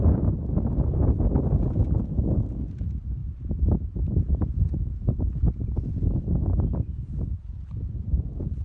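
Wind buffeting the microphone in loud, gusty rumbles, with short crackling rustles mixed in; it eases somewhat near the end.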